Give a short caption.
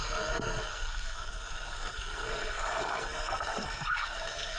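Muffled underwater gurgling and water noise picked up through a GoPro's waterproof housing.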